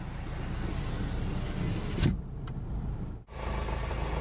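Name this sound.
car engine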